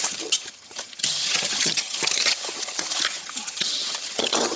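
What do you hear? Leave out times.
Plastic bubble wrap crinkling and crackling with many sharp irregular snaps as it is handled and pulled off a boxed router, with sticky tape being peeled away from it.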